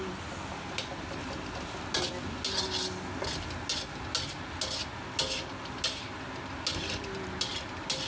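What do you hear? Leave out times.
Metal wok spatula scraping and knocking against a black steel wok while stir-frying meat and green peppers, over a steady sizzle.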